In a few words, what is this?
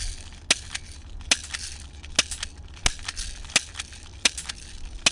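airsoft gun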